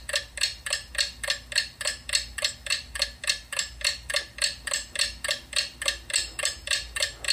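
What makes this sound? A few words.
clock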